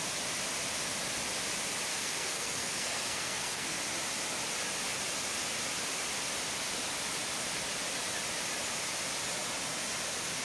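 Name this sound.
floodwater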